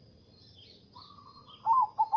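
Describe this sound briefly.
Zebra dove (perkutut) cooing.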